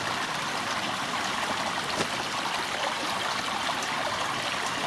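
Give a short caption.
A small woodland stream babbling over rocks.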